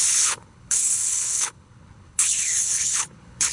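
Four short bursts of hissing, each under a second long, with brief gaps between them.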